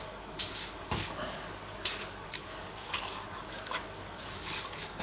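Carving knife and carving fork working through a roast duck on a wooden board: quiet scattered scrapes and light clicks of steel, with a louder scrape near the end.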